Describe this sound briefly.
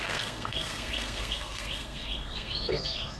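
Water splashing and trickling as leafy greens are swished and rinsed by hand in a metal basin, with birds chirping. A few sharp knocks stand out.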